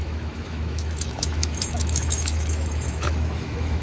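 Light metallic jingling, a quick run of small clinks from about a second in to past three seconds, over a steady low rumble.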